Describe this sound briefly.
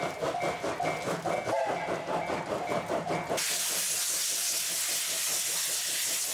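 Steam locomotive working a train.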